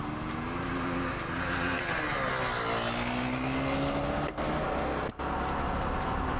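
Sport motorcycle engine heard from the rider's seat while accelerating: the revs climb, drop back at a gear change about two seconds in, then climb again. Wind noise rushes underneath.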